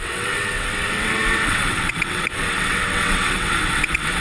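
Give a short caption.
Snowmobile engine running while riding, its pitch rising and falling again and again as the throttle is worked, under a steady rush of wind noise. Clusters of sharp clicks come through in several runs.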